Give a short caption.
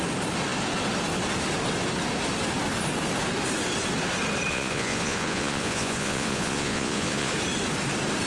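Freight train cars (covered hoppers, tank cars and boxcars) rolling past at trackside: the steady noise of steel wheels on rail.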